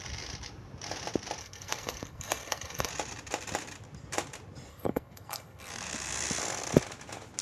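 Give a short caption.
Scattered light metal clicks and taps from hand tools and parts being handled on a motorcycle cylinder head.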